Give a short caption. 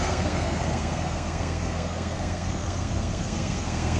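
Heavy truck driving through deep floodwater: a steady low engine hum under the rush and splash of water thrown up around its wheels.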